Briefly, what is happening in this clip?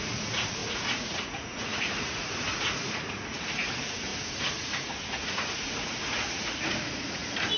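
Offset printing press running with a steady mechanical hiss and clatter and frequent small clicks as its rollers turn and sheets feed through.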